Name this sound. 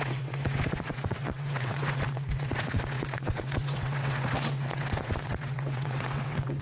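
crackling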